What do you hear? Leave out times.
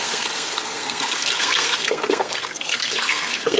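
Chicken broth pouring from a carton into a pot of onions and roux.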